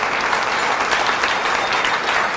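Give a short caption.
Audience applauding steadily.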